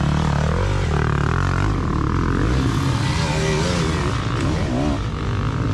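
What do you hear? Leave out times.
Off-road dirt bike engines revving hard and easing off over and over as riders accelerate through the dirt track, the pitch sweeping up and down with each throttle change.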